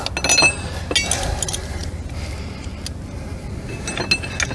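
Light metal-on-metal clinks from a steel punch and chain being handled against a steel excavator track link. There is one sharper clink about half a second in and a small cluster of clinks near the end.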